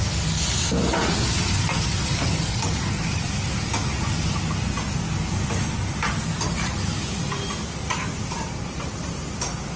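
Vegetables and mutton frying in a pan on a gas stove, sizzling while a metal spoon stirs and clinks against the pan every second or so. About a second in comes a louder splash and burst of sizzle as the boiled mutton with its cooking water is tipped in from a steel bowl.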